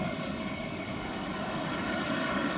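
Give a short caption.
The four Rolls-Royce Trent 900 turbofans of an Airbus A380 at takeoff thrust as the airliner rotates and lifts off. The jet noise is loud and steady, with a constant tone running through it.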